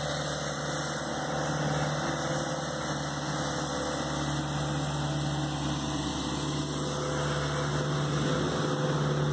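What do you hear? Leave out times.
Elgin Pelican mechanical street sweeper's engine running with a steady hum as the machine draws near.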